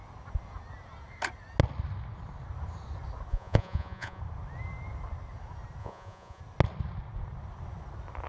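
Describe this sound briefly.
Aerial fireworks shells bursting.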